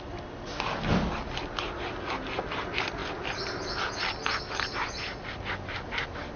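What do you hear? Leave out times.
Kitchen knife slicing and scraping along a vaam fish on a wooden log chopping block, in many short rasping strokes.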